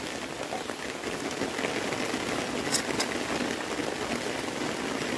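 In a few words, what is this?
sheep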